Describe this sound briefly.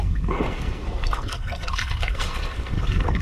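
Shallow water trickling and lightly splashing around hands holding a barramundi in the shallows, in many small irregular ticks and splashes over a steady low rumble.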